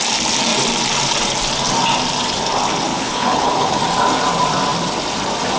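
Minced lamb sauce simmering in a pot on an induction hob: a steady low bubbling hiss, with a light clink of a spoon about one and a half seconds in.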